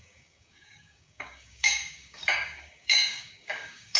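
A spoon clinking against a glass bowl while gram flour is spooned into it: about six sharp ringing taps, roughly one every half second, starting about one and a half seconds in.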